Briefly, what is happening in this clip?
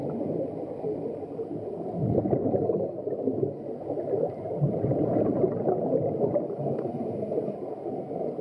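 Scuba regulator exhaust bubbles gurgling underwater: a muffled, continuous bubbling that swells and fades irregularly.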